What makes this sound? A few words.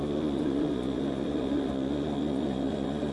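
food chopper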